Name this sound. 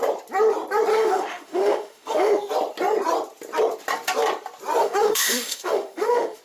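dog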